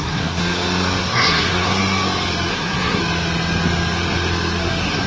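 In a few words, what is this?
leaf blower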